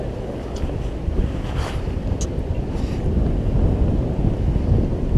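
Wind on the microphone: a low rumble that grows gradually louder, with a faint click about two and a half seconds in.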